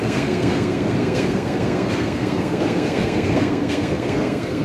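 New York City subway car running on the track, heard from inside the car: a steady wheel-and-rail running noise.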